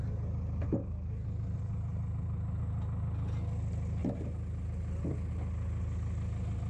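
A large engine running steadily at a low, even pitch, with a few short knocks or clanks over it.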